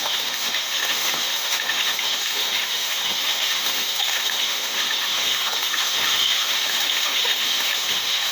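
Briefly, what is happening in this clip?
Asian sea bass (barramundi) deep-frying in hot oil in a steel wok: a steady sizzle with dense small crackles and pops.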